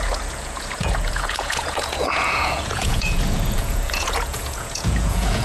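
Hooked crucian carp splashing and thrashing at the water's surface as it is drawn in, with bursts of splashing at the start and about two and a half seconds in. Scattered sharp clicks.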